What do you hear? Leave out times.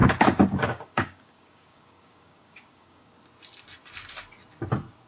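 Football trading cards being handled and sorted: repeated bursts of rustling, sliding and scraping, with a few sharper taps, separated by short quiet gaps.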